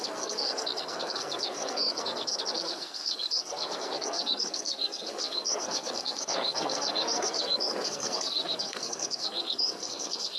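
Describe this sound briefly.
Small birds chirping and singing continuously over the rushing noise of an F-2 fighter's jet engine as it comes in and lands.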